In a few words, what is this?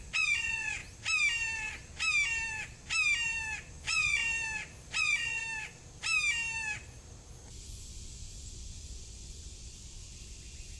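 hawk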